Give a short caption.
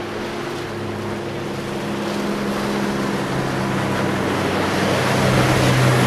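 Large sportfish yacht's diesel engines droning at speed, with the rush of hull spray and wake, growing steadily louder as the boat closes in and passes close by.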